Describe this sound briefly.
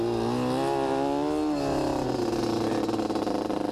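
Sport quad (ATV) engine under hard riding in sand, its pitch climbing and dropping again and again as the throttle is worked and gears change.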